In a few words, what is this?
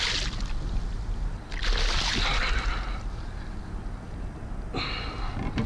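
fish splashing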